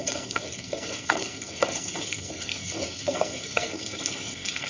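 Whole spices (cumin, dried red chillies and bay leaves) sizzling in hot mustard oil in an earthen clay pot, while a wooden spoon stirs them, scraping and knocking against the clay several times.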